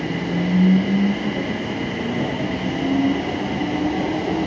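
BTS Skytrain electric train heard from inside the car as it pulls out of a station: steady running noise with a traction-motor whine whose pitch climbs gradually as the train gathers speed.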